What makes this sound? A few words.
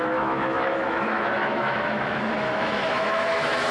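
race car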